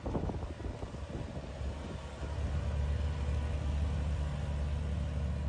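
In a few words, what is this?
tractor engine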